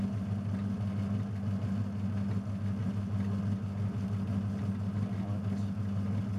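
Small metalworking lathe running steadily with a low, even hum, turning a steel shaft between centres while a cut is taken to bring it down to size.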